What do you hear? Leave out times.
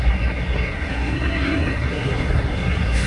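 Busy railway station ambience: a steady low rumble of engines and machinery.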